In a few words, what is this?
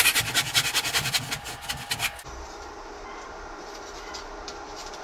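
wood scraping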